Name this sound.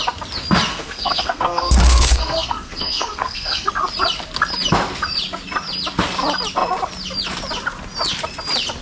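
chicken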